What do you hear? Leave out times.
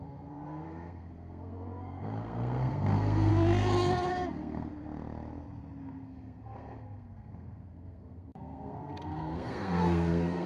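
Sport quad bikes racing past on a track, engines revving up and easing off as they go. They pass several times, each swelling loud and fading.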